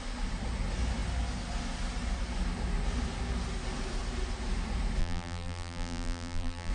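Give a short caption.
Metal lathe running with its chuck spinning.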